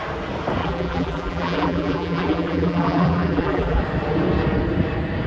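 Twin-engine jet airliner passing overhead, its engines giving a steady roar that swells through the middle.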